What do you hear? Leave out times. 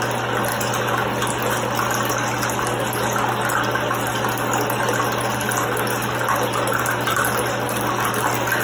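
Small tabletop faux-rock cascade fountain: water trickling and splashing steadily down its tiers into the basin, with a steady low hum underneath.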